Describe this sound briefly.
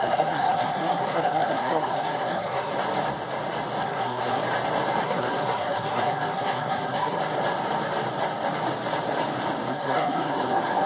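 A steady mechanical drone, like a motor running, with a faint held hum that comes and goes.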